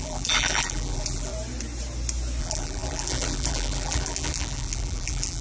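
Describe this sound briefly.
Balisong (butterfly knife) being flipped: its metal handles and latch clack and click in quick, irregular runs.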